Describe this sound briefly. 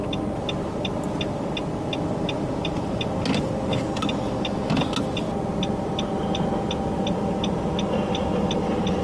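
Sounds from inside a vehicle driving in a snowstorm.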